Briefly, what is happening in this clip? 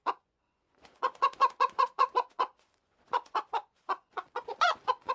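Hen clucking.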